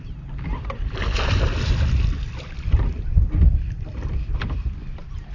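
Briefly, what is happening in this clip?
Wind buffeting the microphone and water lapping against a bass boat's hull, a steady low rumble.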